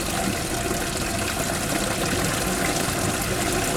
Soundscapes > Nature
A recording of water flowing through a stream in a park.
recording, ambience, water, stream, flowing, field, Re